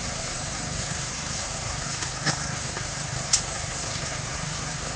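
Small engine-driven air compressor running steadily at a constant speed while a tyre is being inflated, with two sharp clicks about a second apart near the middle.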